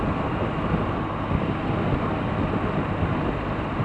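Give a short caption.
Steady rush of wind and road noise with the low, even drone of a 2017 BMW R1200RT's flat-twin boxer engine, the motorcycle cruising at a constant speed.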